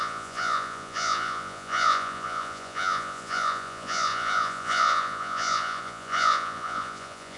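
Crow cawing: a series of about a dozen calls, roughly one every half to three-quarters of a second.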